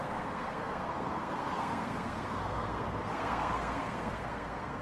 Whittier, Boulder, CO, USA - Intersection Sounds
14 February, 17:30